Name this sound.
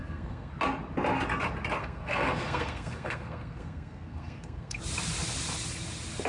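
belt sander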